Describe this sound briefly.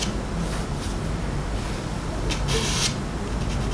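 Chalk pastel stick rubbing and scratching across paper in runs of short strokes.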